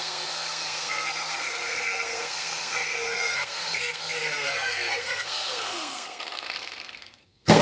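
Handheld angle grinder grinding off a weld on a steel handle bracket, running steadily. It is released about five and a half seconds in and its pitch falls as the disc winds down. A short loud burst comes near the end.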